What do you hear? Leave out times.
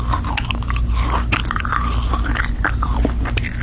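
Close-miked chewing of Fini gummy jelly candies, with many sharp, irregular wet mouth clicks, picked up on a binaural microphone.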